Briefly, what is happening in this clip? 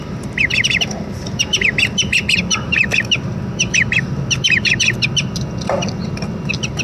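Two ducklings peeping, short high peeps coming in quick runs of several at a time.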